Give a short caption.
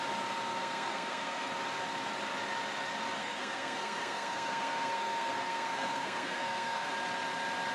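Steady drone of idling heavy utility trucks and a crane truck, with a constant high-pitched whine and a fainter wavering tone above it.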